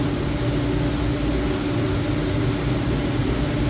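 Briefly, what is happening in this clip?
Three-phase fine dust extractor running steadily with a constant hum, loud enough to drown out speech.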